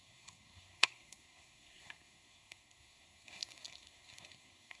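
Knife cutting a vegetable on a cutting board: a few sharp knocks of the blade against the board, the loudest about a second in, with softer cutting sounds between.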